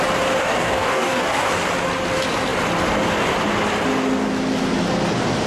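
Sea surf washing in and breaking on a beach, a steady rushing hiss.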